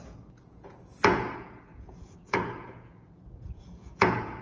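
A knife chopping down hard onto a wooden cutting board: three heavy strikes, each ringing briefly, about a second and a half apart, with a few lighter knocks between them.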